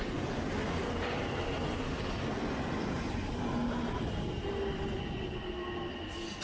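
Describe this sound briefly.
Silver blue-striped electric commuter train pulling into the platform and braking to a stop: a dense rumble of wheels and motors, with drawn-out squealing tones as it slows.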